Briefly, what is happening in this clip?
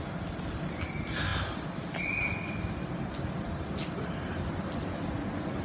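Steady low rumble and hum of a standing electric intercity train at a platform.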